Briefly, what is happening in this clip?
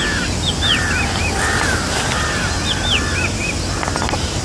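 Birds calling: many short, high chirps that fall quickly in pitch, repeating throughout.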